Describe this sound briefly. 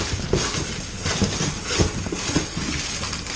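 Rummaging inside a cardboard shipping box: irregular knocks, scrapes and rustling of cardboard and packed items.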